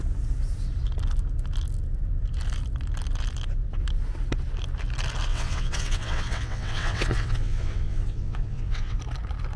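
Dry cat kibble rattling out of a plastic bottle onto asphalt, with a sharp click about seven seconds in, and a cat crunching the kibble as it eats.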